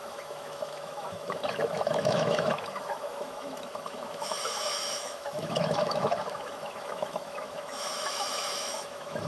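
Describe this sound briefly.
Scuba diver breathing through a regulator underwater.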